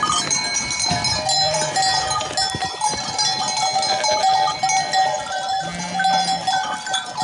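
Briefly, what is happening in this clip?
Large flock of sheep at a water trough: bells clinking and a few bleats.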